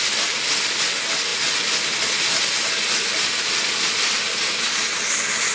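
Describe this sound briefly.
Dog carpet mill spinning under a running dog: a steady, loud whir with a fast rattle.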